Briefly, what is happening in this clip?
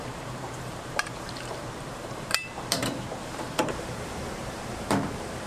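Kitchen utensils clinking against stainless steel trays and a bowl: a steel ladle and wooden fish-cake skewers knocking and scraping in a tray of broth. About ten sharp, scattered clinks sound over a steady background hum.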